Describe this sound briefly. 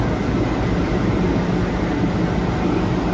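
Steady hum inside an MTR M-Train carriage at a station platform: the train's electrical equipment and air conditioning running, with a couple of steady low tones and no distinct knocks or announcements.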